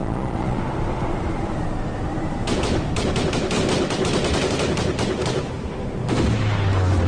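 Rapid volleys of gunfire from a line of shooters firing AR-style rifles: many overlapping sharp shots for about three seconds, starting a little before the halfway point. Before the shots there is a steady whirring noise, and a deep low rumble sets in near the end.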